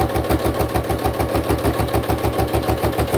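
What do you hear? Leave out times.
Electric domestic sewing machine stitching steadily through a thick stack of quilted fabric and zipper binding, described right afterwards as a bit thick.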